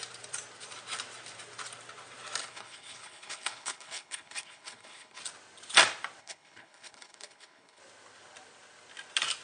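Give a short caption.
Scattered small clicks and taps of plastic laptop parts being handled as the motherboard and its cables are fitted into the base of an Acer ES1-512 notebook.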